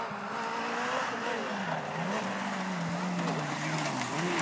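Rally car's engine revving through a bend on a loose dirt stage, its note wavering, sinking over a couple of seconds, then rising again near the end. Tyres scrabbling on the loose surface grow louder at the very end as the car comes close.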